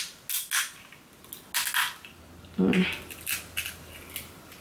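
Snow crab leg shells cracking and snapping as they are broken open by hand and bitten, a string of sharp cracks at irregular intervals.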